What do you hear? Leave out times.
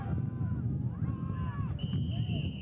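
Several voices shouting over a steady low rumble.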